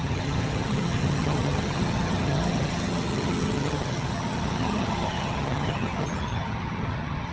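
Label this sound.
car engine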